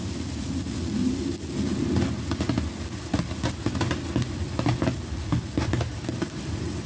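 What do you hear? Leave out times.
Morning Glory stick sparkler burning with a steady hiss.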